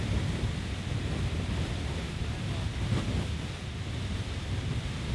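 Beehive Geyser erupting: its water-and-steam jet makes a steady rushing hiss, with wind rumbling on the microphone.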